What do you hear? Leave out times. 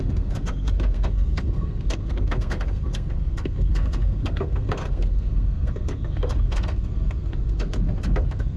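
Steady low rumble of a car in slow traffic, heard from inside the cabin, with raindrops tapping irregularly and densely on the roof and windscreen.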